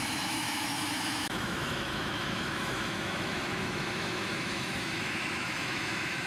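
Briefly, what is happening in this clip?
Gulfstream G550 business jet's twin Rolls-Royce BR710 turbofan engines running: a steady rush with thin high whines.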